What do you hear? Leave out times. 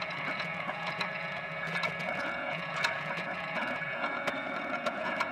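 Potato harvester running, a steady mechanical drone and whine with frequent small clicks and knocks of potatoes tumbling on the rod conveyor.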